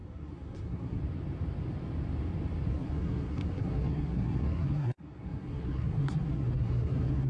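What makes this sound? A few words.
vehicle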